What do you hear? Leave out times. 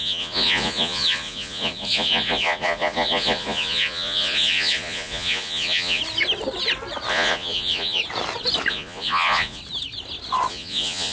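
A brood of chicks, chicken and pheasant chicks together, peeping constantly in short, high, falling chirps. Mixed in are a hen's occasional clucks and sharp pecking clicks and rustles at the feed bag.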